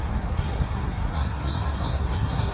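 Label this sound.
bird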